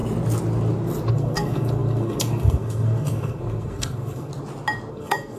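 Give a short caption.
Wooden chopsticks clicking and clinking against a ceramic bowl and plates during a meal: scattered light clicks.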